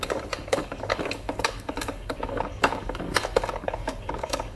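Irregular small clicks and taps of a VGA cable connector being pushed and worked into the VGA port on the back of a computer monitor.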